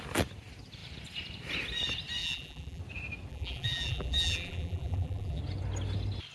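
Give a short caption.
Small birds chirping, in short repeated calls.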